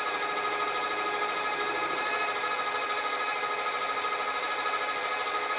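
Sieg bench lathe running at a steady speed, its motor giving a whine of several steady tones, while a twist drill in the tailstock chuck bores into a spinning brass bearing block.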